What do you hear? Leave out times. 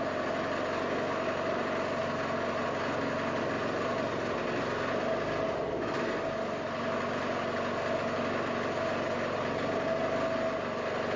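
Gas walk-behind lawnmower engine running steadily just after its first pull-start of the season.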